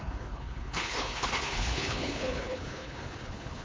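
A car in a parking garage, heard as a sudden rush of noise about a second in that fades away over the next two seconds, over a low steady rumble.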